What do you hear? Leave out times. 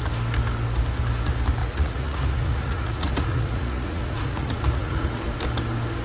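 Computer keyboard keystrokes typing a filename: irregular quick clicks, a few at a time with short pauses. A steady low hum runs underneath.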